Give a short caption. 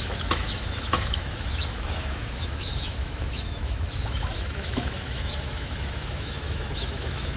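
Short bird chirps scattered throughout, over a steady low rumble.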